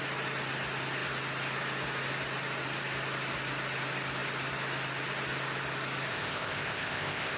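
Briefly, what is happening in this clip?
Kubota compact tractor's diesel engine running steadily, powering the loader hydraulics that drive the apple press.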